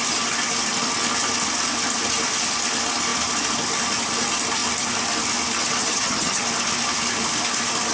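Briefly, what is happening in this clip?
Water running steadily into a shower tub.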